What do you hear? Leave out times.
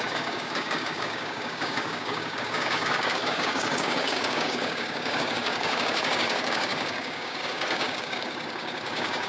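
A small vehicle's steady, rapid mechanical rattle and clatter as it rides along.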